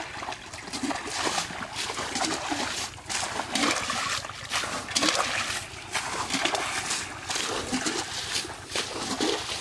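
Muddy water sloshing and splashing in repeated bursts as a metal bucket scoops water out of a shallow pool and flings it away, bailing the pool dry to catch fish. A few short low calls sound underneath.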